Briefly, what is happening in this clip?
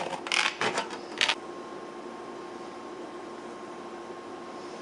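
Hand-tool work on a bench.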